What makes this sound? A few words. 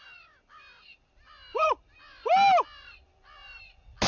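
rifle shot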